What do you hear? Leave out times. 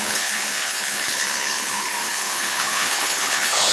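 Metabo electric jigsaw running and cutting lengthwise through a wooden board: a steady motor hum with the blade's fast reciprocating chatter.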